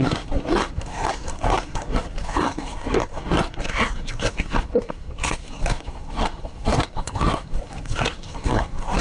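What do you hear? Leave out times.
Ice coated in matcha powder being bitten and chewed.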